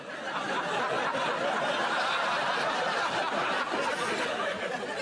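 Studio audience laughing, swelling about half a second in, holding steady, then dying down near the end.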